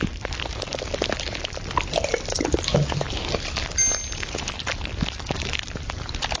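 Rapid, irregular clicks of taps on a phone's on-screen keyboard as a message is typed. A short, high tone sounds once about three and a half seconds in.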